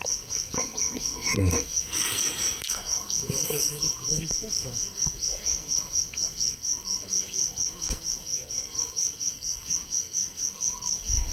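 Cricket chirping steadily in a fast, even rhythm of about five high-pitched chirps a second. A few sharp clicks or knocks sound over it, the loudest about one and a half and two and a half seconds in.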